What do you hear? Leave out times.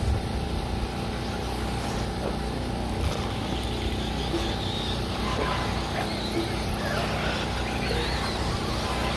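1/8-scale electric RC buggies racing on a clay track: the whine of their electric motors rising and falling as they accelerate and pass, with tyre noise and a few sharp clicks.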